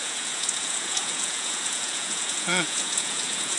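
Steady rain falling in a thunderstorm, an even hiss on the wet deck and railings.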